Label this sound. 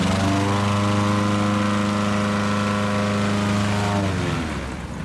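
airboat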